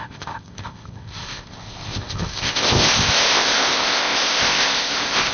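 Dogs' paws pattering faintly as they run, then, about two and a half seconds in, a thud and loud crunching and rustling of dry fallen leaves as the dogs plunge and dig into a leaf pile.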